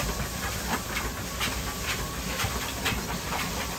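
A Canary mastiff panting as it walks on a motorized dog treadmill, its paws padding on the belt with faint, uneven steps a few times a second.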